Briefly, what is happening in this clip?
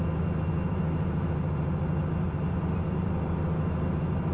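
International Harvester 1486 tractor's six-cylinder turbo diesel running steadily at working revs, heard from inside the cab.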